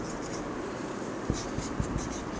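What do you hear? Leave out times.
Marker pen writing on a whiteboard: a run of short squeaky scratching strokes as a word is written out letter by letter.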